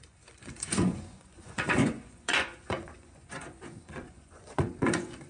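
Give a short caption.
Pieces of split firewood being stacked into a steel barrel stove.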